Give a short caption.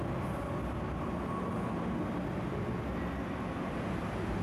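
Metro train running past a station platform: a steady, even rumble of wheels and running gear that does not let up.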